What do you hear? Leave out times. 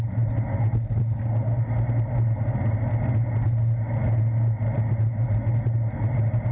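Steady, muffled rumble of wind and road vibration picked up by a handlebar-mounted GoPro action camera on a bicycle riding along wet city streets, with car traffic close by.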